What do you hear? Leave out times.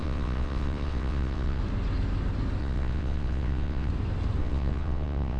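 A fishing trawler's diesel engine running under way.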